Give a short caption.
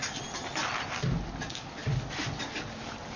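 Stone pestle pounding walnut kernels in a stone mortar.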